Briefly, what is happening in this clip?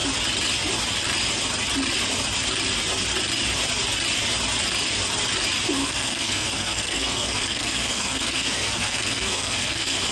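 Weighted smart hula hoop spinning around the waist: the snap-together plastic segments and the weight ball running round its inner track make a steady, fast rattling clatter.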